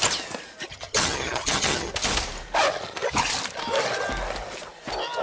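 Film fight sound: repeated gunshots and heavy thuds, with a dog snarling as it attacks and brings down a man, who cries out.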